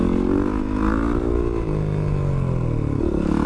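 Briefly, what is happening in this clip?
2015 Yamaha WR450F supermoto's single-cylinder four-stroke engine running, its note climbing and dropping several times.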